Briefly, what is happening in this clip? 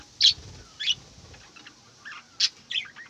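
A flock of budgerigars chirping and chattering.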